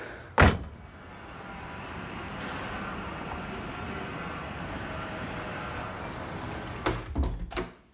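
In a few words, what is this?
door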